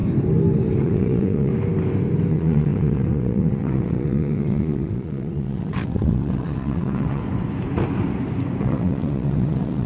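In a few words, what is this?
powerboat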